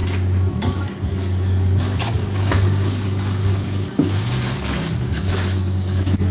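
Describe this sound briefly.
A paintbrush scratching and dabbing on paper in short, quick strokes, with light taps and a few sharp clinks.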